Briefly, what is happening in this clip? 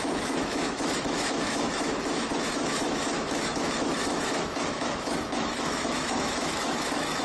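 Home-built gravity flywheel-and-lever machine running, its spinning weighted arm and wooden frame giving a fast, even knocking rattle.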